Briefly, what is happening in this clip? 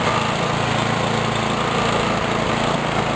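Single-cylinder snowblower engine running steadily, just pull-started from cold.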